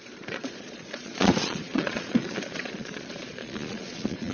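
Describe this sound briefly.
Mountain bike ridden fast on a dirt trail: tyres rolling over dirt and the bike rattling.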